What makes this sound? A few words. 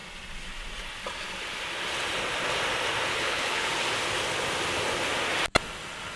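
rushing noise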